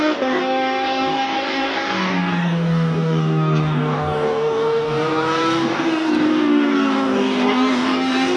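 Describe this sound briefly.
Lamborghini Huracán GT3 race cars' V10 engines at racing speed, the notes rising and falling with acceleration, gear changes and braking, and at times more than one engine at once.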